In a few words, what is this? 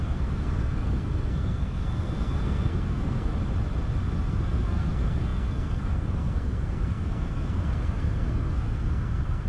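motorcycle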